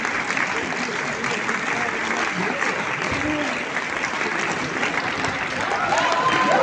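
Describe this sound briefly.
Theatre audience applauding steadily through an opera curtain call.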